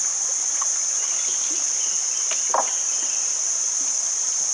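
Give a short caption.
Steady, loud shrill chorus of insects in the riverside forest, a constant high drone. A few scattered knocks and clunks sound against the wooden boat as the set line is hauled in.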